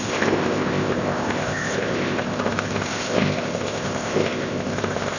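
Eschlböck Biber 70 wood chipper running under load as whole tree trunks are fed into it and chipped: a loud, steady mechanical din.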